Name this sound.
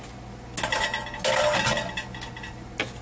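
handling noise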